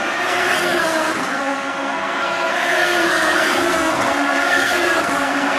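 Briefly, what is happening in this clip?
Several IndyCars' 3.5-litre Honda V8 engines running at high revs, overlapping, their pitch rising and falling as the cars speed up and slow down.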